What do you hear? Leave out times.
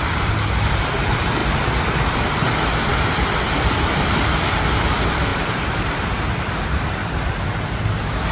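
Small sea waves breaking and washing up onto a sand beach.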